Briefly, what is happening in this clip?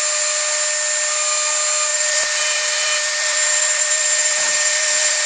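Dremel rotary tool with a diamond bit running at a steady high whine while engraving a Zippo lighter's metal case.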